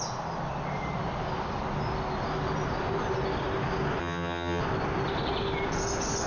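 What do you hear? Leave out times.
Outdoor ambience of small birds chirping a few times over a steady low background rumble that slowly grows louder.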